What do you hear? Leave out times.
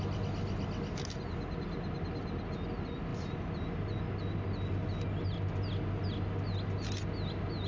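Norfolk Southern diesel locomotive idling with a low, steady hum, while a bird sings long runs of quick repeated chirps over it.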